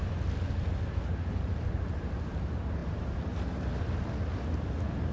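Steady low rumble of a container ship passing close by, with the wash of water along its hull and wind buffeting the microphone.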